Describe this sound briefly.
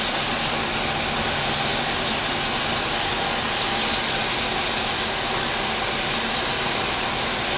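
Steam hissing steadily from Alco Type 70 steam locomotive No. 714 standing under steam, escaping around its running gear and front end.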